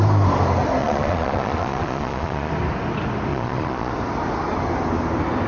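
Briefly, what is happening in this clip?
Road traffic on a city street.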